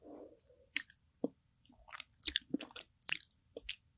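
Close-miked wet mouth sounds: a brief low hum in the first second, then a string of sharp lip smacks and tongue clicks, as at the end of chewing.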